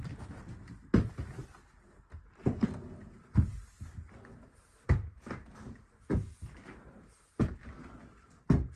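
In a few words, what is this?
footsteps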